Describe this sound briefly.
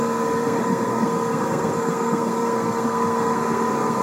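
Boat motor running at a steady speed: a constant, even drone that does not change in pitch.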